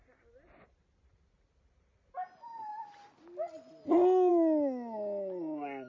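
Sled dogs (huskies) whining. The calls start a little over two seconds in, and the loudest is a long, drawn-out whine about four seconds in that slides steadily down in pitch.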